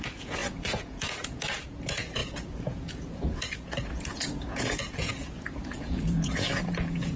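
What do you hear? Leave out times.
Close-miked eating: utensils clicking irregularly against a bowl and dishes, with chewing between the clicks.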